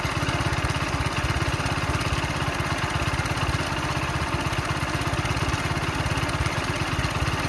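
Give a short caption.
A vehicle engine idling steadily and faintly.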